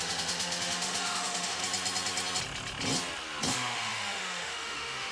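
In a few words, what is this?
dirt bike engine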